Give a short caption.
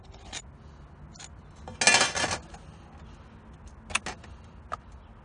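Metal hand tools and loose nuts clinking while the fasteners holding a car's starter motor are undone. Light scattered ticks build to a few sharper clinks.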